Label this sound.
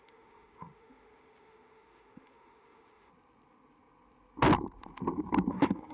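speargun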